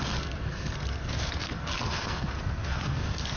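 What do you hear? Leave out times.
Plastic DVD cases and discs clattering and clacking as a gloved hand rummages through a box of them: irregular sharp knocks over a steady low rumble.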